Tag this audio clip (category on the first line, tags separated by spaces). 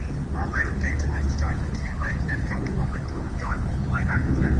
Soundscapes > Nature
field-recording raspberry-pi artistic-intervention Dendrophone weather-data sound-installation soundscape alice-holt-forest natural-soundscape phenological-recording modified-soundscape data-to-sound nature